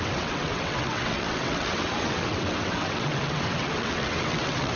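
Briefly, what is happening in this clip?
Steady rush of surf in a wave pool, waves breaking and washing through the shallow end.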